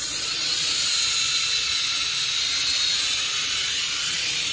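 Syma X5C-1 toy quadcopter's motors and propellers whirring, a steady high hiss with a faint lower hum, as it comes down to land in ground plants. The whir cuts off suddenly near the end as the motors stop on landing.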